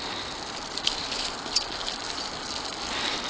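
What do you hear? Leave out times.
Mountain bike riding fast over a dirt singletrack trail: a steady rush of tyre and rolling noise with the bike rattling and scattered sharp clicks and knocks over bumps.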